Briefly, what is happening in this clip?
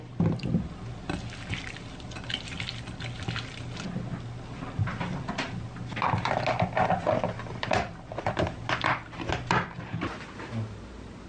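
Hands tossing and squeezing wet, chili-dressed julienned radish in a glass bowl.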